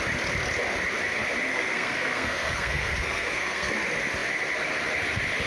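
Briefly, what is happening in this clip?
Several motorcycles and cars running round the wall of a well-of-death drum together, their engines blending into one loud, steady, noisy drone with no breaks, held inside the enclosed plank drum.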